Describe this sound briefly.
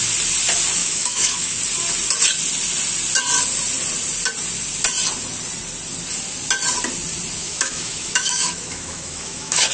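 A spatula stirring and tossing shredded cabbage with small prawns in a karahi, scraping and knocking against the pan at irregular intervals.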